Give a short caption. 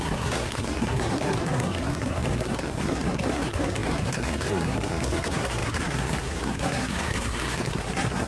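Freefall wind rushing over a skydiver's helmet-camera microphone, a loud steady roar.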